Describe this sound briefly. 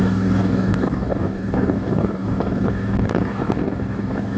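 Motorcycle engine running steadily while the bike cruises at low speed, heard from the rider's position.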